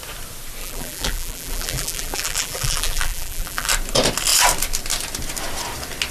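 A 2024 Topps Series 1 baseball card pack's wrapper being torn open and crinkled by gloved hands, loudest about three and a half to four and a half seconds in. Before that come a few light ticks of cards being handled.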